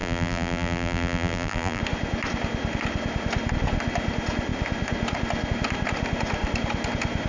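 Computer keyboard being typed on: a run of quick, irregular keystroke clicks from about one and a half seconds in until near the end. Underneath, a steady, rapid low pulsing runs throughout.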